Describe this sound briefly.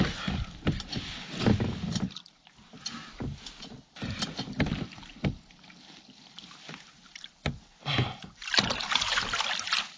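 Water splashing and repeated knocks and bumps on a kayak hull while a large pike is handled at the boat.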